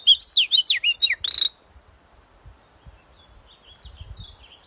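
A bird chirping in a quick run of rising and falling notes for about the first second and a half, then only faint, scattered chirps toward the end.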